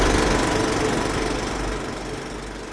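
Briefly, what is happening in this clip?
Steady machine-like noise with a low hum, fading out gradually to near silence.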